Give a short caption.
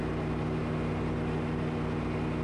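Frick circular sawmill running free with no wood in the cut: the big blade and belt drive spin at speed over the steady drone of its power unit, holding several even tones.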